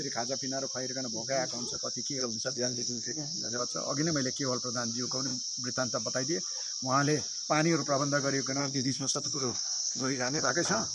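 A steady, unbroken high-pitched insect chorus droning beneath a man talking.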